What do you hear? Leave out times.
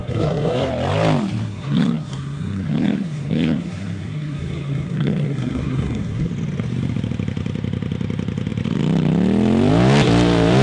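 UTV engine revving hard in repeated throttle bursts, its pitch sweeping up and down.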